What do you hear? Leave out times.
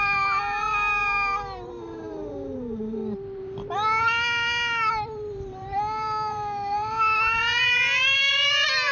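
Two cats yowling at each other in a face-off before a fight: long, wavering caterwauls that rise and fall in pitch and overlap.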